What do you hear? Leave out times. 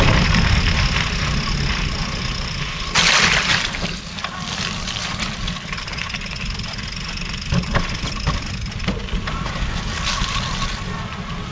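Riding an electric mountain bike: wind rumbling on the microphone over the rolling of the tyres.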